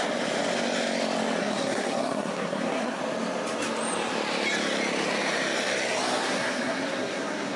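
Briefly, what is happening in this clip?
Road traffic: vehicles passing one after another, each swelling and fading.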